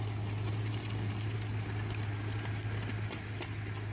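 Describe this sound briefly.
Farm tractor engine running steadily while pulling a plough through the soil. It is broken by short cuts.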